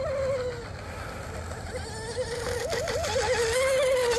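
RC outrigger boat's 4082 2000kv brushless motor and propeller whining as the boat runs laps on the water. The pitch wavers several times around the middle, and the whine grows louder to a peak with a rising hiss about four seconds in.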